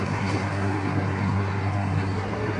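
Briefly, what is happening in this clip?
Class 55 Deltic diesel locomotive's twin Napier Deltic two-stroke engines running with a deep, steady drone as the locomotive hauls its train away.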